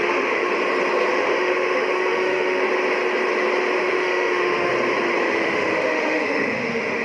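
Dump truck's diesel engine held at high revs to drive the hydraulic hoist as the loaded bed tips up, a steady loud drone with a whine that sags slightly in pitch near the end before cutting off suddenly.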